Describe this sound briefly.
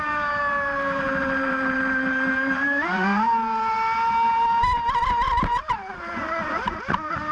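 Brushless electric motor of a fast RC mono-hull boat whining at speed. Its pitch holds steady for stretches and shifts with throttle.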